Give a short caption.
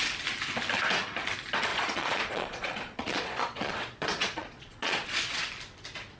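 Makeup products being handled and sorted.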